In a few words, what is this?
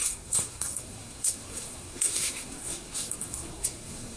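spoon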